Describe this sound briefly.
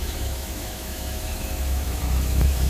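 Electric pressure washer running with a steady motor whine while its jet sprays water onto a truck.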